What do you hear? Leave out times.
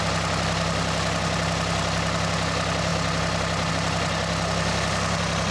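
Swaraj 855 FE tractor's three-cylinder diesel engine running steadily while it powers the hydraulic tipping of a loaded trolley.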